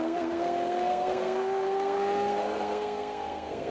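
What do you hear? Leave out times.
1964 Ford Mustang race car's 289 Windsor V8 running hard on track, heard from inside the cabin.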